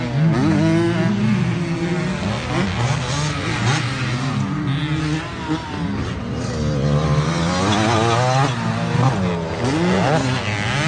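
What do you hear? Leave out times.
Several motocross dirt bikes' engines revving hard and easing off, over and over, their pitches rising and falling and overlapping as the bikes race around the track.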